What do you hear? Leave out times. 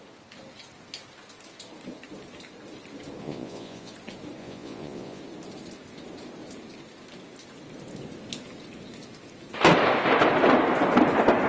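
Steady rain with a low rumble of thunder.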